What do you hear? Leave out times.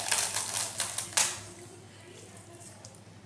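Flaky Dhakai paratha being torn and crumbled by hand over a steel plate.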